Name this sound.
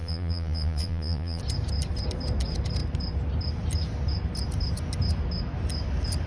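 scissors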